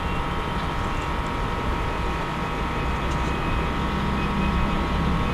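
Steady mechanical drone with a cluster of high whining tones and a low rumble, unchanging throughout.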